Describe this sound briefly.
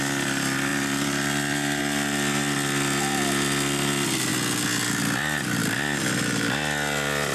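Children's mini quad's small engine buzzing steadily, its pitch dropping and climbing again several times as the throttle is eased off and opened.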